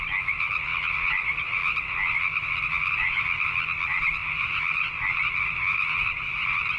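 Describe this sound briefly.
A chorus of many Pacific tree frogs (Pacific chorus frogs) calling at once, their overlapping croaks merging into a steady, continuous din.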